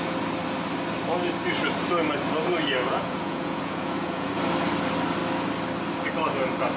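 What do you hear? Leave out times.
Steady hum of laundromat machines running, with several fixed tones in it. Short snatches of voices come in a few times.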